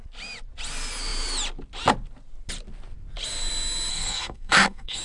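Handheld power drill drilling into a sign board. It runs in several bursts of about a second, each ending in a falling whine as the motor spins down, with short blips of the trigger between them.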